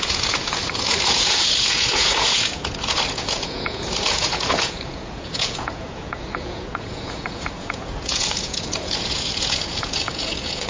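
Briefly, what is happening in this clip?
Aluminium foil crinkling and rustling as gloved hands turn and pat down a rack of baby back ribs on a foil-lined tray, with many sharp taps and clicks.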